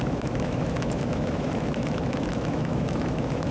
Lizard Point, Cornwall - Foghorn with rain
Trying to sleep in practically the same building where the foghorns are situated is rather stressful; I much preferred listening to the foghorns lonely tones from this distance, even if I did get a little wet.
Helston, UK